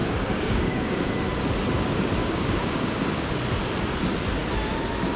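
Steady rush of ocean surf breaking on a beach.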